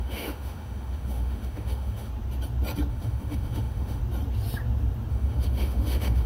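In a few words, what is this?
dip pen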